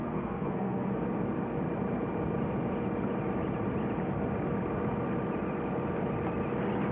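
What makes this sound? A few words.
boat engine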